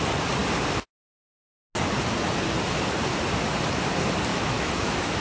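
Heavy rain falling as a steady, even hiss. The sound drops out to complete silence for about a second, about a second in, then resumes unchanged.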